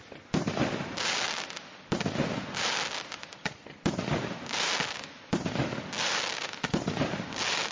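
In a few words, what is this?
fireworks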